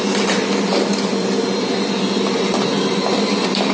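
A steady hum from a fan or appliance, with a few faint clicks and crunches as a knife cuts around the stem of a green capsicum (bell pepper) to lift out its top.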